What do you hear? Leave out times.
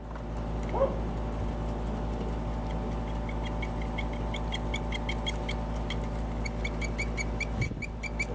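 A steady mechanical hum runs throughout. A few clicks and scrapes come as the crimp connectors are tugged off the defrost board's terminals.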